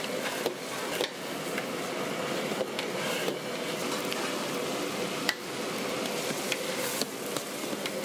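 Chinese-restaurant kitchen at work: a steady roar with a faint hum, broken by scattered metal clanks and knocks of utensils, the sharpest about halfway through.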